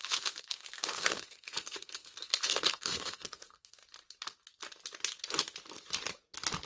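Foil wrapper of a Score football card pack being torn open and crinkled by hand: a run of crackling rips and rustles, with a short lull about halfway through, stopping just before the end.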